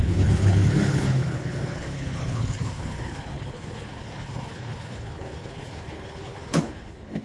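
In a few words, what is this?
vehicle engine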